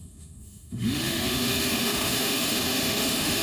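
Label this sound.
shop vacuum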